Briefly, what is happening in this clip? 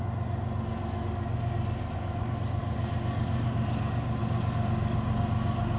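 Union Pacific double-stack intermodal freight train passing, its diesel locomotives' engine drone mixed with the rumble of rolling rail cars.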